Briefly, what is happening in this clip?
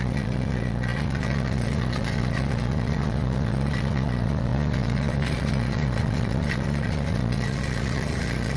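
Craftsman lawn tractor engine running steadily under way.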